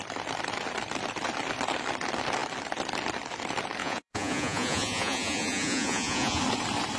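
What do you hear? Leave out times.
Heavy rain falling steadily on a wet paved road, an even hiss broken by three short gaps.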